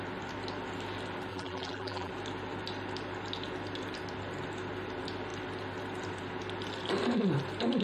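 Eggplant omelette frying in oil in a nonstick pan: a steady sizzle with faint crackles over a steady hum. Near the end, two brief louder sounds with falling pitch as a piece is turned with a wooden spatula.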